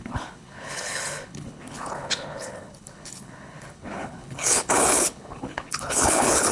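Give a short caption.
Close-up eating sounds of grilled garlic oysters: wet chewing and biting.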